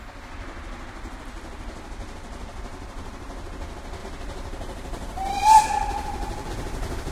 Recording with a Tascam DR-05
on June 27th, 2021 between Bad Doberan and Heiligendamm